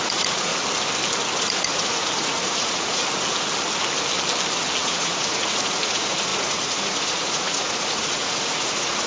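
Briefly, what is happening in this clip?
Steady rain falling, a dense even hiss with no letup.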